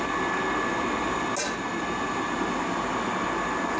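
Steady background hiss, with a single sharp click about one and a half seconds in from dishes being handled during a meal of rice and curry on a steel plate.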